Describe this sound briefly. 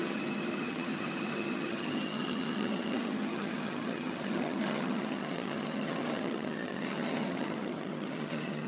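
R160 subway train pulling out of the station and running past close by, a steady noise of wheels and motors.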